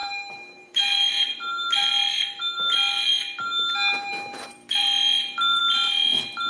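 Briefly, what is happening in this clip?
EST Genesis fire alarm horn strobe, its horn muffled with electrical tape inside, sounding in the temporal-three pattern (three blasts, a pause, repeating), together with the repeating chime tones of an EST Genesis chime strobe.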